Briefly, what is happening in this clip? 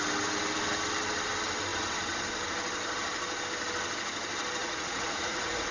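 Milling machine spindle running as a 12 mm slot drill plunges into a cast iron piston: a steady machining whirr with a cutting hiss.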